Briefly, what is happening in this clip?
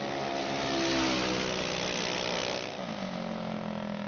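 Small modified scooter and mini-bike engines revving and accelerating hard, their pitch climbing and falling several times as they race past.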